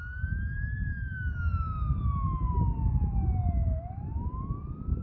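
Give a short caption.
Fire engine siren on a slow wail.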